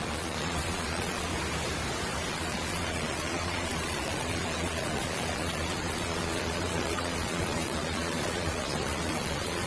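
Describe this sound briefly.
Fast shallow stream rushing over rocks, a steady unbroken rush of water.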